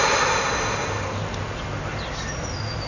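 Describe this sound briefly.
A person's long exhaled breath.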